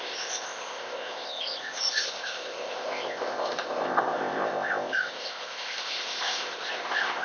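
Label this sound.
birds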